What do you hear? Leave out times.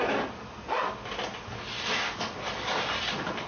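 Intermittent rustling, clicks and knocks of belongings being handled and packed into a suitcase.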